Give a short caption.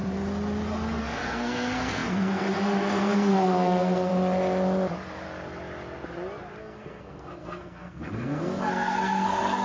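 Hillclimb race car engine at full throttle.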